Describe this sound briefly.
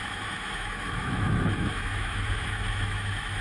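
Ski-Doo snowmobile engine running at speed, heard from the rider's seat with heavy wind rush over the helmet-mounted microphone. A few short low thuds come through.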